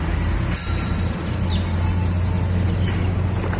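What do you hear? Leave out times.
Outdoor pond-side ambience.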